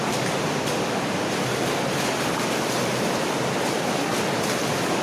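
Steady rush of water running along the floor of a stone-lined culvert, with faint splashing steps about twice a second as someone wades through it.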